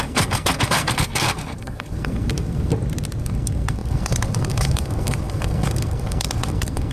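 Cooking fire crackling and popping: a dense run of sharp pops in the first couple of seconds, then scattered pops over a low rumble.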